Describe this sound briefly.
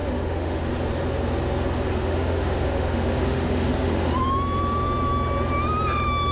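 Steady drone of a Pelegrin Tarragon light aircraft's propeller engine.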